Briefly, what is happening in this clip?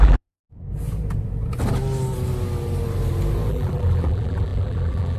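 Car traffic rumbling by.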